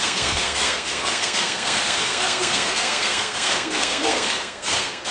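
A string of firecrackers going off: a loud, dense, rapid crackle that runs on without a break.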